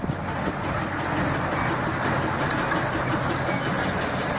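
Small diesel shunting locomotive and brake van passing close by: the engine running, with the wheels rumbling and clattering on the rails.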